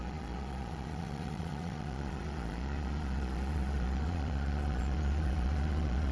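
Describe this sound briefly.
Kubota L5030 HST loader tractor's four-cylinder diesel engine running steadily as the tractor drives slowly over gravel.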